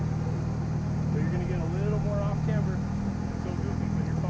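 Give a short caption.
Jeep engine idling steadily close by.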